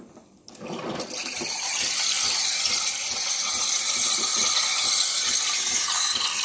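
Saeco Vienna Plus steam wand turned on about half a second in, hissing steadily as it froths milk in a cup, with a rapid irregular crackle as air is drawn into the cold milk.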